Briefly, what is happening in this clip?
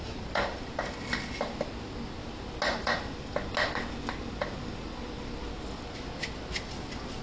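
Light clicks and knocks of a steel tumbler and spice container against a steel pot as ground spice is tipped and scraped into the panipuri water.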